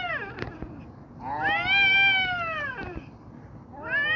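Cats caterwauling in a fight standoff: three long, drawn-out yowls, each rising and then falling in pitch. The middle one is the longest and loudest, and the last starts near the end.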